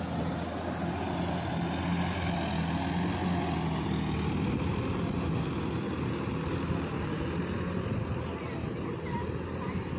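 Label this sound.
tractor engine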